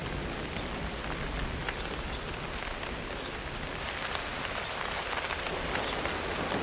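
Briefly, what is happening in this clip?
Steady rain falling.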